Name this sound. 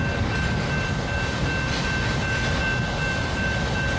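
freight train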